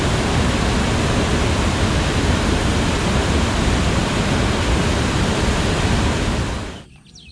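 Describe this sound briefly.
Preah Nimith waterfall: wide river rapids rushing over rocks in a steady, loud roar of water.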